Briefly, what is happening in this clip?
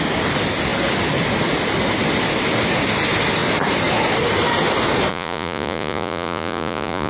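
Steady rushing noise of heavy storm rain and floodwater running down a street.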